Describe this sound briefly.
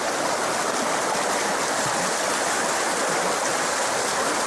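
Small creek in flood after heavy rain, its muddy water rushing fast and turbulent in a steady wash of noise.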